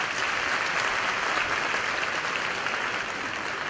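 Crowd applauding steadily, greeting a clear show-jumping round as the horse finishes; the clapping eases slightly near the end.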